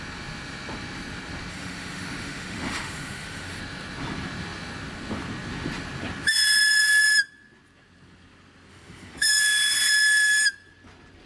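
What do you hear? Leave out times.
Steam locomotive's whistle blowing the grade-crossing signal, long, long, short, long, on one steady pitch.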